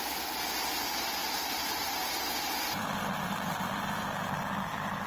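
Instant electric milk frother running on its thick-foam setting: a steady whir from the spinning frothing whisk churning the milk. The sound changes slightly about two and a half seconds in.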